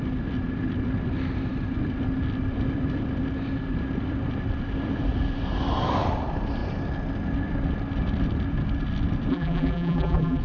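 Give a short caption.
Wind rush and road noise from a bicycle coasting downhill, heard on a GoPro: a loud, steady low rush with a faint steady hum.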